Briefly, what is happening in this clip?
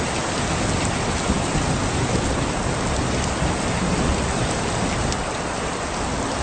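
Rain falling steadily and heavily, with a few low rolls of thunder swelling up now and then.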